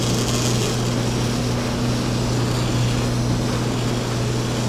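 Fishing boat's engine running steadily under way, a constant low hum, with water rushing in the boat's wake.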